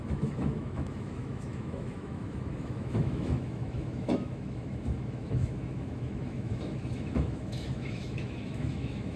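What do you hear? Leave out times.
Steady low rumble of a working kitchen's background machinery, with scattered light knocks and taps as cubes of firm tofu are lifted and pressed into a steel tray of potato starch.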